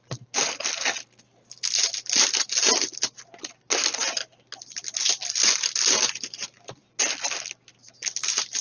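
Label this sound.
card pack wrapper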